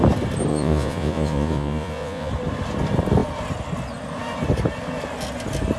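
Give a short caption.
Bobcat compact track loader's diesel engine running under load as it pushes and grades dirt with its bucket, with scattered clanks and knocks.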